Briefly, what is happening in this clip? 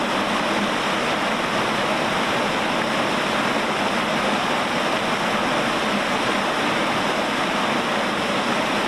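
Water pouring in a continuous curtain from a wooden flume bridge and splashing onto the river surface below: a loud, steady rushing splash.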